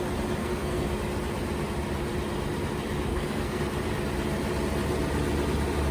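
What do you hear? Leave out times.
A 1935 Ford's flathead V8 idling steadily with the hood open.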